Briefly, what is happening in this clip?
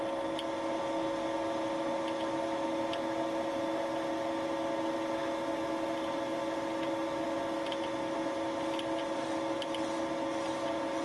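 Thiel Duplex 158 milling machine running at a steady speed with a steady whine, turning a Wohlhaupter UPA5 boring head that is cutting out a plastic bearing seat. Faint, regular ticks sound over the whine.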